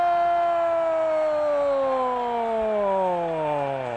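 A TV football commentator's long drawn-out "gol" shout for a goal: one held note that slides slowly down in pitch and trails off at the end.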